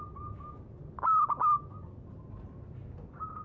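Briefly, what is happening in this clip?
Local-strain zebra dove (perkutut) calling.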